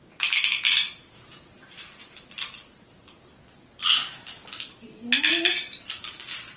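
Pills rattling in a small plastic pill bottle and clicking into the compartments of a plastic pill organizer, in three bursts of rattling and clicking, the last one the longest.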